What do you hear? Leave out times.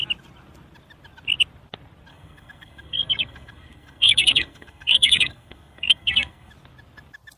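Female common quail giving its short 'kirak' call, the call quail hunters use as a lure. First comes a scattered run of sharp calls over a hiss of background noise.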